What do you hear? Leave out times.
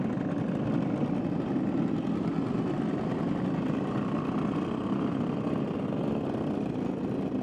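Several small two-stroke moped engines running together, a loud, steady mix of idling from a group of mopeds.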